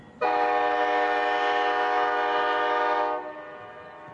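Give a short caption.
Locomotive air horn sounding the grade-crossing signal, a chord of several notes: long, long, short, long. A low engine rumble carries between the blasts.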